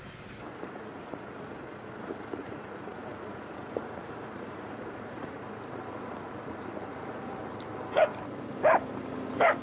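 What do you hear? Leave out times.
A dog barking.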